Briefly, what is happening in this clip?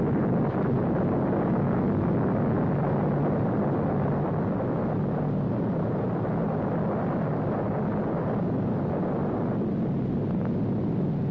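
Newsreel sound of an atomic bomb explosion.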